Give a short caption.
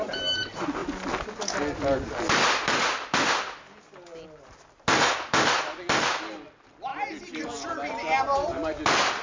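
A string of rifle shots fired at an irregular pace, some in quick pairs, each with a short echo.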